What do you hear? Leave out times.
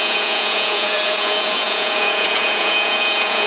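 Steady mechanical hum and hiss with a few constant tones, from the hydraulic drive of a CNC hydraulic die forging hammer running. No hammer blows are struck.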